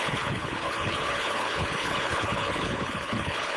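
Hasbro Bed Bugs game's motor running steadily and vibrating the plastic bed, with the loose plastic bugs rattling against it.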